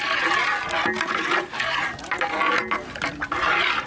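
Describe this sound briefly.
A long metal rod stirring a thick beaten-egg mixture in a large aluminium pot: the liquid sloshes, and the rod knocks and scrapes against the pot again and again.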